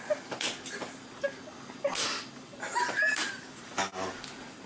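A few sharp slaps from a toddler's hand on bare skin, the loudest about two seconds in, with short high vocal sounds between them.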